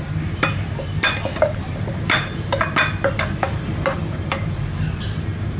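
A plastic rice paddle scraping and knocking against a stainless steel mixing bowl and a plate while rice salad is scooped out: an irregular string of sharp clicks and clinks, some ringing briefly.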